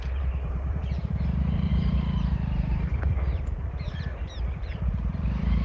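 Small motorcycle engine running at low revs with an even, fast pulse. Birds call over it.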